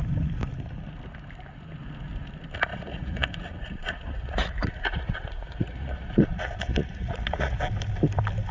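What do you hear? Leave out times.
Underwater sound through a GoPro in its housing: a low rumble of moving water.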